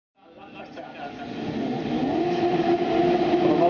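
Engines of several autocross racing buggies on the start grid, fading in from silence; their revs rise and fall, then are held at a steady pitch.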